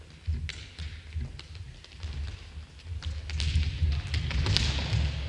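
Futsal ball being dribbled and struck on a wooden sports-hall floor: sharp taps of touches on the ball among thuds of running footsteps, echoing in the hall. The activity gets busier and louder in the second half.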